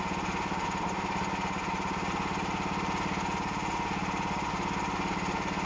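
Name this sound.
sawmill engine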